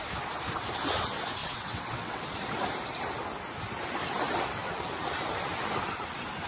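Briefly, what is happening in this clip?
Small waves washing up and hissing over a sandy shore.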